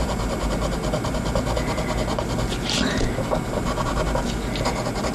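Coloured pencil scratching across a painted paper master board as it shades. A faint steady scratching with a few louder strokes about two and a half seconds in and near the end.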